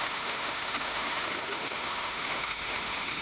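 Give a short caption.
Garden-hose spray hissing as it hits the fan grille and coil fins of a central air conditioner's outdoor condenser unit, washing off pollen and dirt. The hiss swells and eases as the stream is moved around.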